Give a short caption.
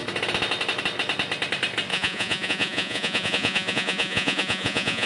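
Suzuki Satria R 120's two-stroke single-cylinder engine revving through an AHM Malaysia aftermarket racing exhaust.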